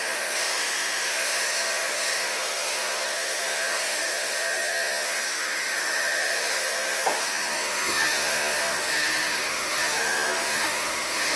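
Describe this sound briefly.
Electric dog-grooming clippers fitted with a half-inch guard comb, running with a steady buzz while clipping a Yorkshire terrier's coat, with a few brief clicks.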